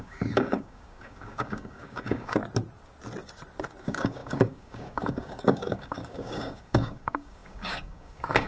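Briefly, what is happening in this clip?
Irregular handling noises of a cardboard box, a paper insert and knives being moved and set down on a table: scattered short knocks and rustles over a low steady rumble.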